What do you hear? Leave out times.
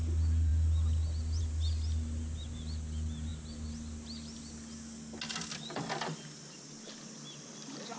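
Outdoor ambience: a low rumble with small birds chirping faintly throughout.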